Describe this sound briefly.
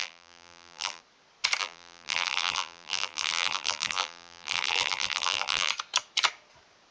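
Typing on a mechanical keyboard.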